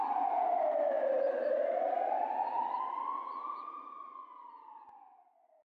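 Ambulance siren wailing in slow sweeps, its pitch falling, rising and falling again, growing fainter until it stops about five and a half seconds in.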